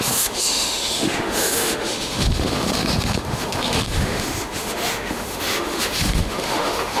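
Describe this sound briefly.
Close handling noise: irregular rubbing and scraping, with a few dull thumps.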